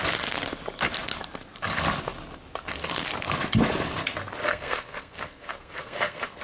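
Popped popcorn rustling and crackling as it is stirred with a spoon in a plastic bowl, a quick run of irregular light crackles, with a soft knock about three and a half seconds in.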